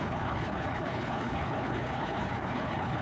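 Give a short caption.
Heavy diesel engine running steadily.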